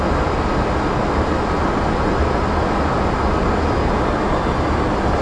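Steady cockpit noise of an Airbus A330 on final approach: a rush of air and engine noise with a low drone underneath. It fades in quickly at the start, then holds even.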